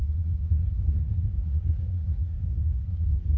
rooftop wires, Riga
sounds of long wires stretched across rooftops. recorded with contact mics
Latvia, 2 August 2010